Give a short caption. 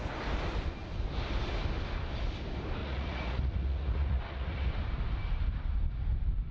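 Boeing 727-200 jet on landing approach, its three rear-mounted JT8D turbofans running with a high steady whine over a broad roar.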